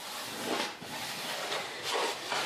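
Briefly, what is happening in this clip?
A hand rubbing and raking moistened semolina in a wooden bowl.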